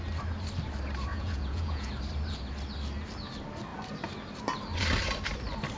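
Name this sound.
peeler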